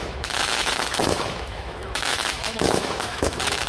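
200-gram consumer aerial fireworks going off: sharp booms a second or so apart, between stretches of dense, rapid popping.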